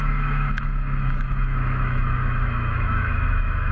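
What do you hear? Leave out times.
Motorcycle engine running under way with steady wind rush over the mic.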